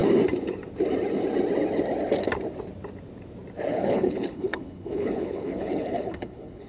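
Electric motor and geared drivetrain of a radio-controlled scale crawler truck whirring in several bursts of throttle as it climbs, falling away between bursts, with a few sharp clicks.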